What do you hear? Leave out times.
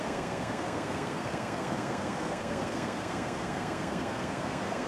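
River rapids in a rocky chute: whitewater rushing, a steady, unbroken sound of fast water.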